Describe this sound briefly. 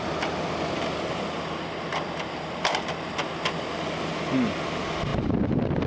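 General Electric 8000 BTU window air conditioner running with a steady fan noise, with sharp plastic clicks and knocks as its front grille is handled.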